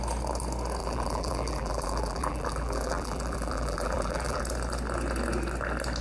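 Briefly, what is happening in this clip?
Water poured in a steady stream from a kettle into a ceramic teapot.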